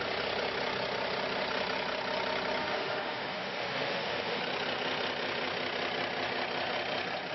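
Cummins NHC-250 six-cylinder diesel engine of a 1986 AM General M944A1 truck running steadily at idle.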